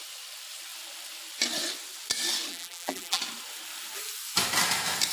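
Masala paste sizzling as it fries in a metal kadai, with a metal spatula stirring and scraping across the pan in separate strokes. About four seconds in, the sizzling and scraping suddenly grow louder and busier.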